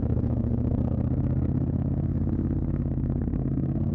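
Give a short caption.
Triumph Scrambler 1200 XC's parallel-twin engine running at low road speed.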